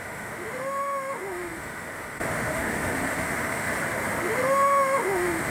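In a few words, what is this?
waterfall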